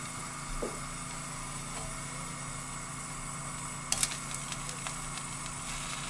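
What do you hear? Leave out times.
Light clicks and taps of a bottle and utensils being handled at a frying pan while sauce ingredients are added.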